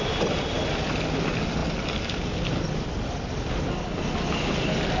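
Vespa scooter riding over a rough, broken gravel road: a steady engine hum with tyre and road noise, mixed with wind rushing over the microphone.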